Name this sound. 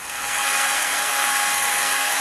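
electric drill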